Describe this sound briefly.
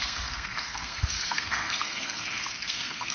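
Water trickling steadily, as of a small stream, with a few sharp clicks or knocks here and there.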